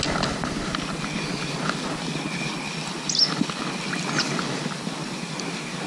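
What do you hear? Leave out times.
Spinning reel being cranked on a steady retrieve after a cast, a soft continuous whir.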